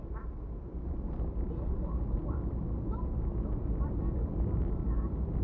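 Car cabin road and engine noise while driving: a steady low rumble of tyres and engine that grows louder about half a second in.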